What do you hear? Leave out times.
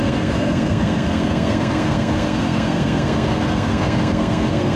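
Kawasaki Ninja 400's parallel-twin engine running at a steady highway cruise, holding an even note, with heavy wind rush over the microphone.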